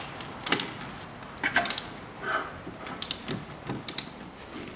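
Ratchet wrench turning out the bolts that hold the steering knuckle to the front strut: a series of irregular metallic clicks and clinks, some ringing briefly.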